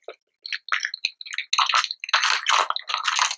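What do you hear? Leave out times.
A straw pushing and working down into thick milk froth on a glass of matcha latte.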